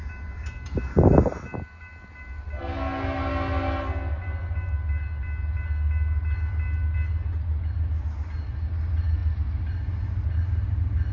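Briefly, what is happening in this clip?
Freight train approaching and passing.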